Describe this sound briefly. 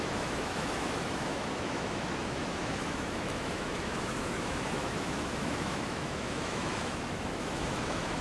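Sea waves washing in a steady rush of noise, with wind.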